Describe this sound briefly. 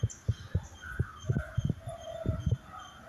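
Irregular dull low thumps and knocks, some in quick clusters, over faint distant voices and a faint evenly pulsing high chirp.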